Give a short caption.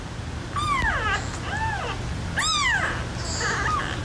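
Newborn kittens mewing: thin high-pitched cries that rise and fall, about three clear mews with a fainter one after, the third the loudest. A short knock comes just before the first mew.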